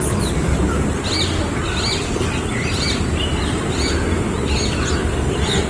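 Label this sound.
bird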